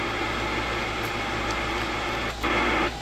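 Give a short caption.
Steady receiver hiss and static from the Icom IC-746Pro's speaker as it is stepped through 2-meter memory channels.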